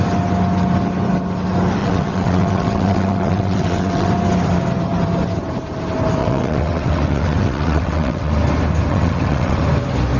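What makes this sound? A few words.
ferry engine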